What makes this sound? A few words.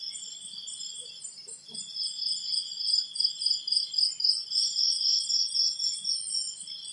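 insects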